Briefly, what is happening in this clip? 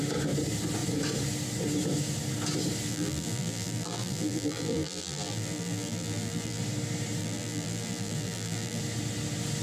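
Metal spatula scraping and clattering against a steel wok while food sizzles, over a steady hum.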